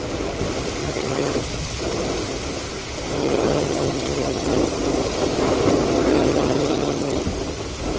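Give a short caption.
Heavy rain pouring in a thunderstorm, with thunder rumbling.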